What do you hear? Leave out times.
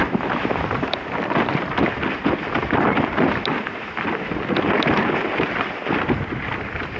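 Dog sled moving over snow.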